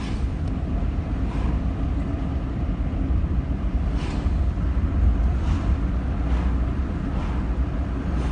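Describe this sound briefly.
Steady low rumble of engine and tyre road noise inside a moving car's cabin.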